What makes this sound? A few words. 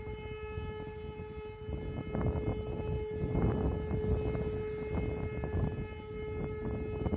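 siren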